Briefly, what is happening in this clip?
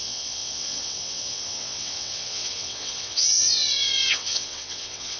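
Cuban tree frog giving a single distress scream while being eaten by a black racer snake.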